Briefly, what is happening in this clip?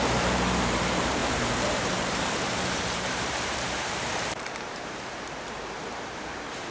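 Steady rush of flowing river water.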